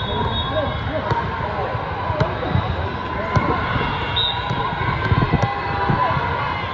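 Busy volleyball hall: a steady babble of many voices, broken by repeated sharp thuds of volleyballs being bounced and hit, with a few brief high tones.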